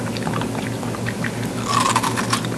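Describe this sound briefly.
Boston Terrier biting and chewing a slice of watermelon held in someone's hands, with wet crunches of the flesh and rind at irregular intervals. A steady low hum runs underneath.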